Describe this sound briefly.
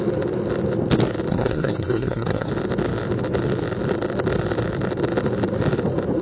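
Steady rush of wind and road rumble on a bicycle-mounted action camera riding at race speed in a bunch of cyclists, with a couple of sharp clicks.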